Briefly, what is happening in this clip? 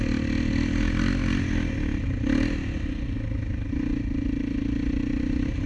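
Honda TRX400EX quad's single-cylinder four-stroke engine running under throttle while riding.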